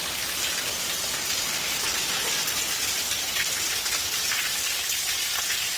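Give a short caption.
Steady rain falling on a covered patio and wet paving, dense with fine drips and splashes, with water spilling from an overflowing downspout onto the pavers.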